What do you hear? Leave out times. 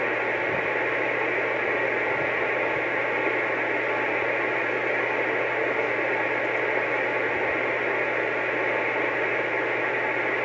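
CB radio receiver hissing steadily with static, its squelch open and no voice coming through, over a steady low hum.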